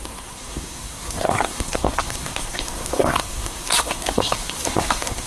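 Gulping and swallowing as drinks are downed from glasses: a scatter of small, irregular gulps and clicks.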